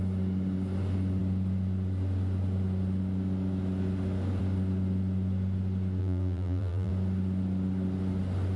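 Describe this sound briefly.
Small floatplane's engine and propeller drone heard inside the cabin in flight: a loud, steady low hum with a slow, even rise and fall.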